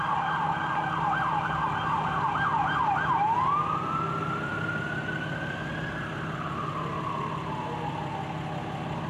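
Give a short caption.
Emergency vehicle siren wailing, slowly rising and falling in pitch.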